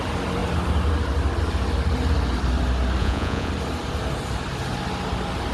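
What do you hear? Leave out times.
Road traffic on a rain-wet street: cars driving past with engines running and tyre noise off the wet asphalt, a steady low rumble throughout.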